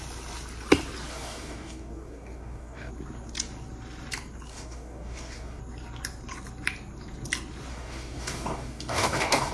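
A person chewing a mouthful of chicken sandwich close to the microphone, with small wet mouth clicks and one sharper click about a second in. Rustling near the end.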